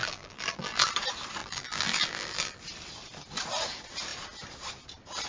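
Small metal beauty tools, a rose-gold eyelash curler and lash applicator, clinking and rustling as they are handled and pushed into a small mesh tool pouch. Irregular sharp clicks, the loudest about a second and one and a half seconds in.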